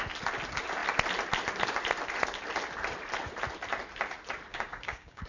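Audience applauding, a dense patter of many hands clapping that thins out and dies away near the end.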